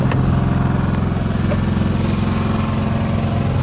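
Electric air compressor running with a steady hum, and a short click about a third of a second in as the car's rear door latch opens.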